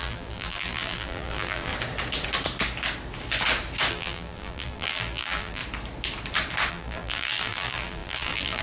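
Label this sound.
plastic bag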